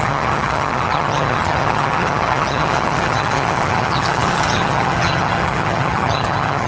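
Small songbirds at a seed feeder giving short, high chirps, repeated every half second to a second, over a steady background noise. A low steady hum joins about one and a half seconds in.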